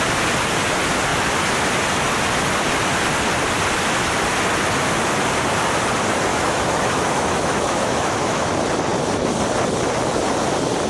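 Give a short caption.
Steady heavy wind rush on the microphone of a car at track speed, with a faint engine note underneath that rises and falls in pitch a few times.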